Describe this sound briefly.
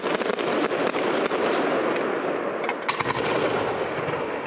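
Professional aerial fireworks display.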